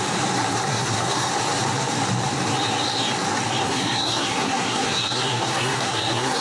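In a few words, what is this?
wind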